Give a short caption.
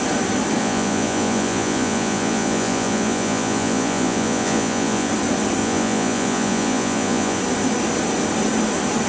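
Femco HL-25 CNC turning center's spindle running steadily at 1200 RPM, its empty chuck spinning. It makes a steady whirring hiss with a thin, constant high whine on top.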